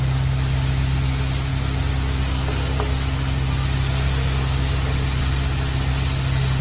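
Spiced onion-ginger-garlic masala frying and sizzling in oil in a kadhai while a steel spoon stirs it, with a few faint scrapes of the spoon. A steady low hum runs underneath and is the loudest sound.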